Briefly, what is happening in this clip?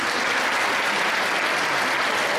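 Audience in a hall applauding steadily.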